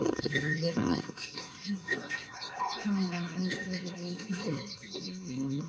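Small birds chirping over and over in a fast, even string, with chickens clucking lower underneath. Two short harsh noises sound in the first second and a half.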